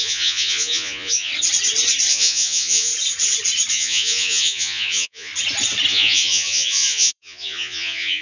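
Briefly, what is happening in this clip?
A crowd of caged budgerigars and other small aviary birds chirping and chattering constantly, many calls overlapping.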